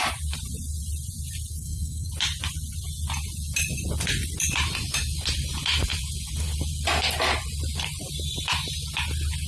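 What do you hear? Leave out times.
Mustard and cumin seeds popping in hot oil in a kadhai.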